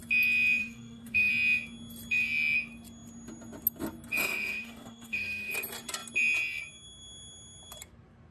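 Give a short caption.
Fire alarm horn on an FCI FC2224 panel sounding in the temporal-3 evacuation pattern.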